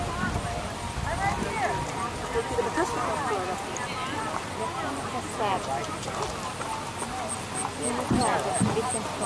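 Indistinct conversation from people close by, with a horse's hoofbeats mixed in.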